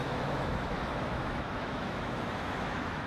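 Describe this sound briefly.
Steady road traffic: heavy lorries and cars driving past, with diesel engine rumble swelling as each lorry goes by over continuous tyre noise.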